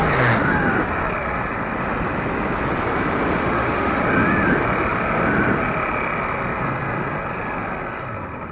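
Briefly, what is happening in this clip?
Onboard sound of the HobbyZone Super Cub's electric motor and propeller: a steady high whine at high throttle.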